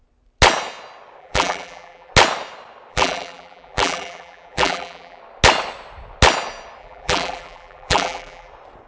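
GSG 1911 .22 LR pistol firing a full magazine of Remington Thunderbolt rounds: ten shots, evenly spaced about 0.8 s apart, each ringing briefly. The pistol cycles through the whole magazine without a stoppage.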